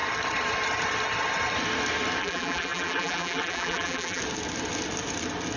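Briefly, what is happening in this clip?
Charcoal and coke fire in a brake-drum forge crackling and spitting sparks under forced air: rapid irregular ticks over the steady rush of the air blowing into the fire.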